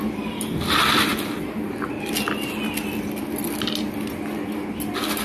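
Crisp sev (fried gram-flour noodles) sprinkled by hand onto a papdi topped with chaat: a faint crunching rustle about a second in, then a few light ticks as pieces land.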